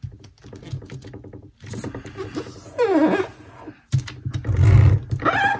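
Origami paper being handled and pressed into folds on a tabletop: rustling, taps and scrapes of the paper and hands. Short wordless vocal sounds come in: a falling one about three seconds in, and another near the end.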